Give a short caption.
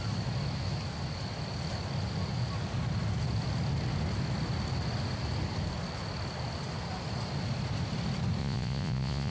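Night insects, crickets, trilling in one steady high-pitched note, over a low steady rumble.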